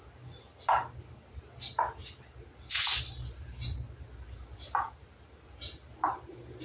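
Small plastic squeeze bottles of pouring paint handled and squeezed over a canvas: a scattered series of soft clicks and taps, with one short, sharper hiss about two and a half seconds in, over a low steady hum.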